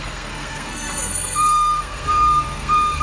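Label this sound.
garbage truck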